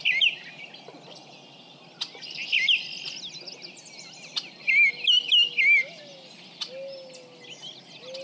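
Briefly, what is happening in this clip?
Baltimore oriole calling.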